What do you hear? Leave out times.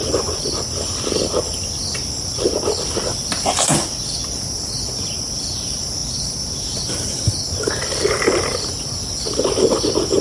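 A steady high-pitched insect chorus drones throughout.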